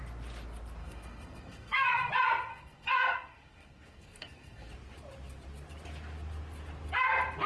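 Dog barking: three sharp barks about one and a half seconds in, then two more near the end.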